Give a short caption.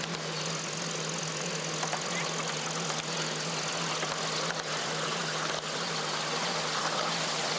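Ridable-scale live-steam Shay locomotive running along the track, a continuous mechanical din under a steady low hum.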